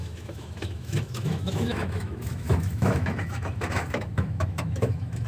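Radiator being worked loose by hand and lifted out, knocking and scraping against the surrounding metal frame and shroud, with two sharp knocks about two and a half seconds in.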